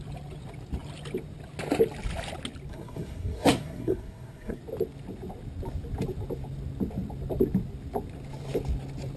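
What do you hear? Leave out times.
Water lapping against a bass boat's hull with some wind, a faint steady hum from the bow-mounted electric trolling motor, and a few short splashes as a hooked bass thrashes at the surface beside the boat.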